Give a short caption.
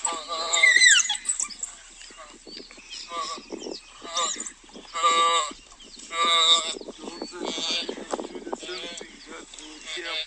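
A prey animal bleating in distress over and over, each call wavering in pitch, as African wild dogs feed on it.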